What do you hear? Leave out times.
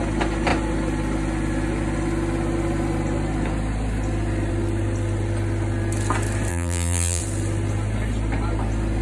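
Mini excavator's diesel engine running steadily, its note shifting as the arm and bucket work.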